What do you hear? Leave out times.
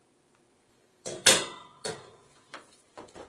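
Wall-oven door swung shut on a wire rack holding a glass baking dish.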